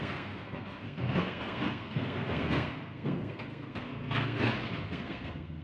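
Plastic water containers being slid and stacked in a truck's metal cargo box: repeated scraping and hollow knocks, several a second, with a low rumble about three and a half seconds in.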